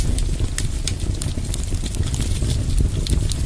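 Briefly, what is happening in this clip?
Wood fire in a fireplace crackling, with irregular sharp pops and snaps over a steady low rumble.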